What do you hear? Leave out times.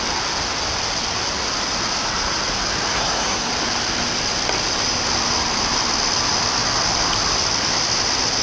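Steady high-pitched chorus of insects such as crickets over a grassy field.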